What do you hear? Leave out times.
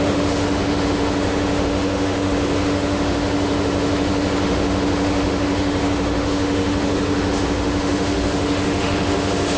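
Steady hum inside the cabin of a New Flyer XDE40 diesel-electric hybrid bus standing still, its Cummins L9 diesel engine idling.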